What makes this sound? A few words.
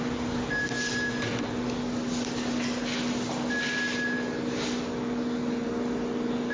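hum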